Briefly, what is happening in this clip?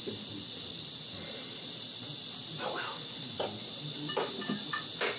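Night insect chorus: a steady, unbroken high-pitched shrilling, with a scattered handful of short soft clicks and taps over it.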